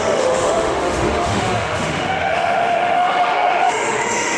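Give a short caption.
A futsal ball being kicked and bouncing on the wooden floor of a sports hall, with voices calling out across the court throughout.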